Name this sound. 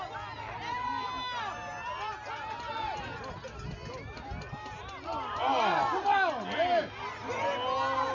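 crowd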